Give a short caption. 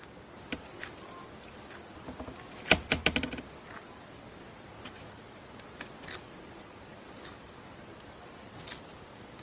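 Eastern Hermann's tortoise biting and tearing at fresh chicory leaves: irregular crisp crunching and snapping clicks.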